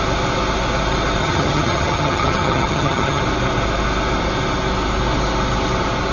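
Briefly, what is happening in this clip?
Steady low engine hum with a constant drone, heard from inside a car cabin.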